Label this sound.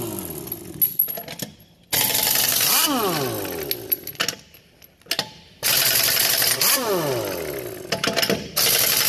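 impact wrench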